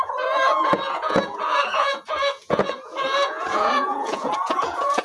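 A hen clucking and squawking over and over, disturbed in her nest box as a hand reaches in among the eggs, with a few sharp knocks in between.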